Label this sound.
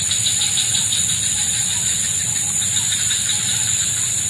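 insects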